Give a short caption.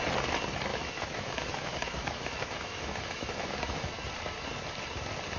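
Handheld electric mixer running steadily, its beaters churning a dough of creamed butter, brown sugar and egg in a glass bowl.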